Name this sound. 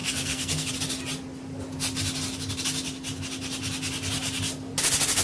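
cloth rubbing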